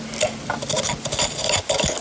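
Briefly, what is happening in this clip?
Plastic fork scraping and clicking against the inside of a small terracotta pot while mashing wet potting soil: a quick, irregular run of light ticks and scrapes.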